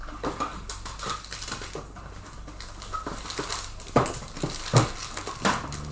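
Trading-card packs and cards being handled: plastic wrappers crinkle and rustle, with scattered clicks and a few sharper taps in the second half.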